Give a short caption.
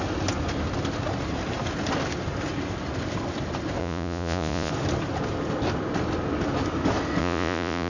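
Cabin noise inside a moving car: a steady rumble of tyres and engine with a few light clicks and knocks.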